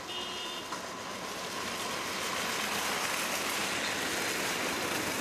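Shopping cart rolling fast down a paved hill: a rattling rumble of its small wheels, growing louder over the first few seconds.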